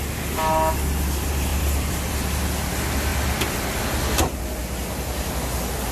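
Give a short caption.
A motor vehicle running.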